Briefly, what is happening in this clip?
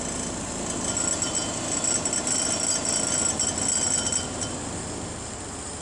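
Steady drone of a Svedala vibratory roller compacting ground outside, heard through a window.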